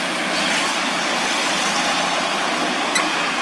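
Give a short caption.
Steady motor-vehicle noise, slowly growing louder, as of a vehicle approaching.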